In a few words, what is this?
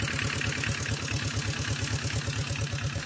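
engine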